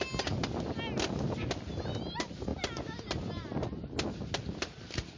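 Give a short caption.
Fireworks display going off: a dense, continuous run of sharp bangs and crackles from aerial bursts, with high wavering tones sounding over them.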